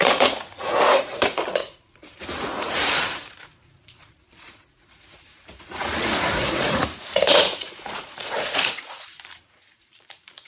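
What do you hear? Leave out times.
Plastic packaging crinkling and tearing in irregular bursts as it is handled, with a few light knocks.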